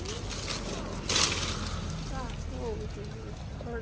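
A short rustle of citrus leaves and branches, about a second in, as a lime is pulled off the tree by hand.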